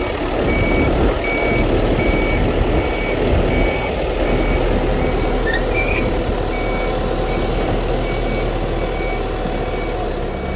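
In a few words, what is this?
snow groomer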